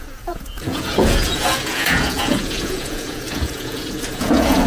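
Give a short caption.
Chickens clucking softly over a low rumble.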